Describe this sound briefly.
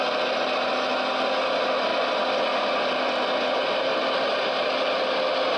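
Radio-controlled Liebherr 970 excavator model running: a steady mechanical hum with a high whine from its motors as it works.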